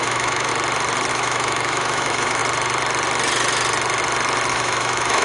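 A small machine running steadily: an even whirring noise over a low hum.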